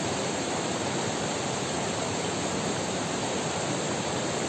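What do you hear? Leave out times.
A small forest creek rushing and tumbling over rocks: a steady, even wash of water.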